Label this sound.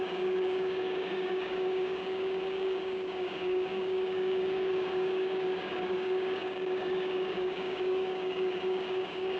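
drone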